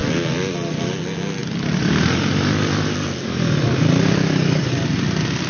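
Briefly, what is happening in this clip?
Classic motocross scrambles motorcycles racing past on a muddy track, engines revving up and down as each rider accelerates and backs off. Several bikes are heard one after another, their engine notes rising and falling repeatedly.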